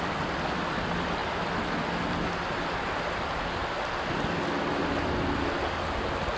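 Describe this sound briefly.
Shallow river water rushing over rocks, a steady noise with wind buffeting the microphone.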